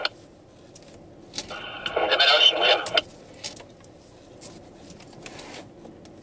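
Low, steady car cabin noise while driving a cone slalom at about 20 km/h. About one and a half seconds in, a voice comes in for about a second and a half, sounding as if heard over a radio.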